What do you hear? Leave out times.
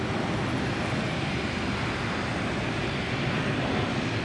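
Boeing 787-9 Dreamliner's jet engines at takeoff power during the takeoff roll and lift-off: a steady rushing jet noise.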